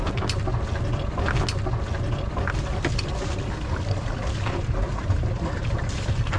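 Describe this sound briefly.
Sailboat's engine motoring at low speed: a steady low rumble, with scattered light clicks and knocks.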